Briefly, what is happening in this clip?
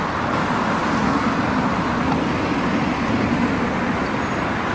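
Street traffic at a railroad crossing.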